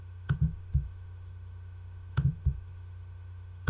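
Computer mouse buttons clicking: three quick press-and-release pairs spread across a few seconds, over a steady low electrical hum.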